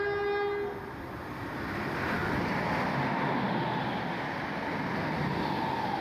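Electric passenger train sounding its horn once, a single held note of about a second, as it nears the platform. It then passes close by with a loud, steady rush of wheels and air.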